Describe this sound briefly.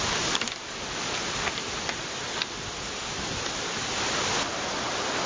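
Rushing water of a mountain torrent, a steady loud hiss that jumps in level at several abrupt cuts, with a few faint clicks.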